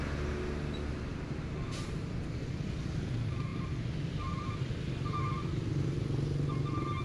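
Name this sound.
road traffic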